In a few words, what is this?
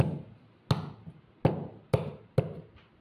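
clay crushing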